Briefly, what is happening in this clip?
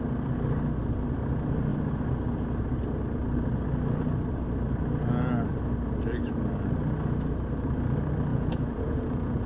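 Semi-truck diesel engine running steadily at low speed while the rig is maneuvered.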